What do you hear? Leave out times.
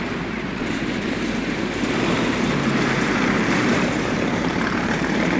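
City street noise from an old reel-to-reel tape: motor traffic with engines running and passing.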